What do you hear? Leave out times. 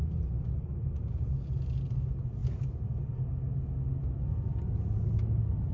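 Steady low rumble of a truck driving at highway speed, heard from inside the cab: engine and tyre noise.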